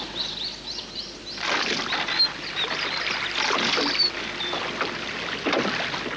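Oars dipping and splashing in water as a rowboat is rowed, in irregular strokes starting about two seconds in, with small birds chirping.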